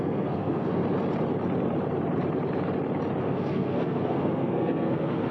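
Several P-51 Mustang fighters' V-12 piston engines running, propellers turning, in a loud, steady drone.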